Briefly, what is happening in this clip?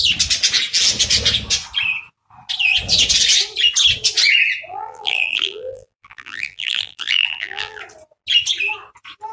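Pet budgerigars chattering: bursts of scratchy warbling and chirps that come and go.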